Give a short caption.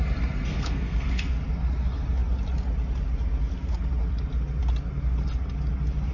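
Steady low hum of an idling car engine, with a few faint clicks over it.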